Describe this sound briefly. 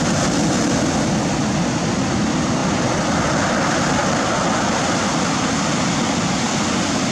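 Ocean surf breaking and washing over a pebble beach: a steady, loud rush of water that swells now and then as waves come in.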